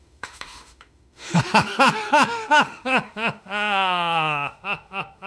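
A man laughing loudly and theatrically: a run of quick 'ha-ha' bursts, then a long drawn-out falling 'aah', then more short bursts.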